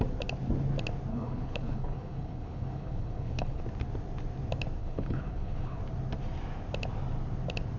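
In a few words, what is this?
keyboard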